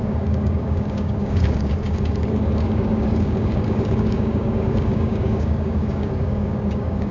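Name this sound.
bus engine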